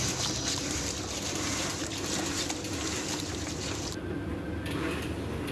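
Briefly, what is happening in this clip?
Wet, squelching sloshing of a hand churning thick tikka masala marinade paste in a large plastic tub.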